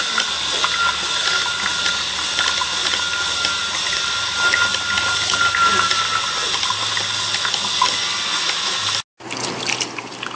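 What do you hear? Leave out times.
Electric drip coffee maker brewing: a steady hiss of steam with fine crackling and bubbling as hot coffee drips into the glass carafe.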